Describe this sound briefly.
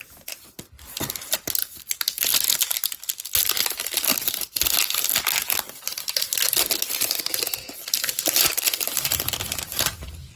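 Baseball card pack wrapper being torn open and crinkled.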